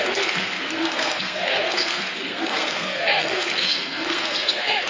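Basketball arena sound during live play: a steady crowd murmur with faint distant voices, and a basketball bouncing on the hardwood court now and then.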